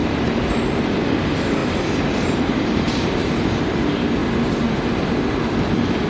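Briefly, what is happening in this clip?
Tokaido Shinkansen train rolling slowly along the station tracks, with the steady running noise of its wheels on the rails.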